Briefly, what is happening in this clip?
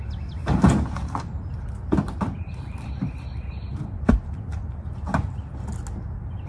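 Cherry log rounds being shifted and dropped out of a pickup bed: a few heavy knocks and thumps.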